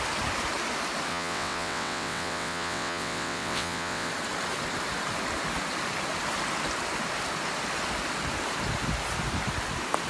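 Shallow rocky creek running fast over stones, a steady rushing of water.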